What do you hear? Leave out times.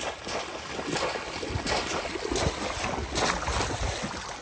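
Water splashing in a shallow pond as people wade and slam bamboo polo fish traps down into it.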